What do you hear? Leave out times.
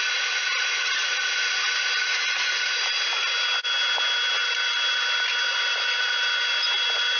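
Router on a Maslow CNC sled running while the machine cuts its calibration pattern into plywood, together with a shop dust collector: a steady high whine made of several held tones, with a few light clicks.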